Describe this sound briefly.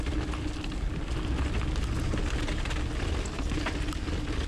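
Mountain bike riding fast down a dirt and gravel trail: continuous tyre rumble and wind noise on the camera mic, with many small rattles and clicks from the bike and loose stones, and a steady low hum.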